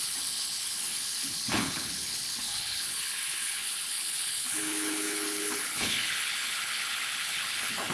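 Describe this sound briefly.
Steady high air hiss from an automatic-loading CNC router line.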